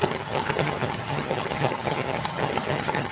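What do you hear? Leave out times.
Hand whisk beating pudding filling mix into milk in a bowl: a rapid, steady clatter of the whisk against the bowl.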